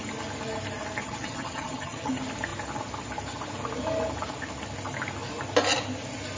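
A malpua frying in ghee on medium-low heat, the ghee bubbling and sizzling faintly around it. A single sharp click comes about five and a half seconds in.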